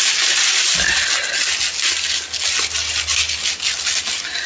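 Tissue paper wrapping rustling and crinkling as it is carefully peeled open without tearing. A low hum runs underneath for a few seconds.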